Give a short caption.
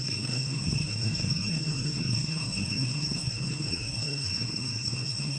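A steady, high-pitched insect drone over a low rumble.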